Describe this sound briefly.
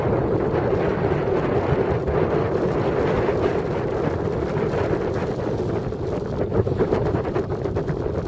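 Wind buffeting the microphone out on choppy water, with a steady hum underneath.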